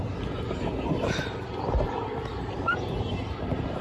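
Steady outdoor background noise with a single low bump about two seconds in and a few faint, distant voices.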